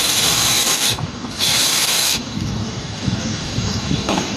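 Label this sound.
power drill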